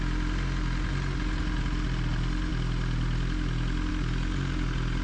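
2021 Kawasaki ZX-10RR's inline-four engine idling steadily through a full Graves titanium exhaust.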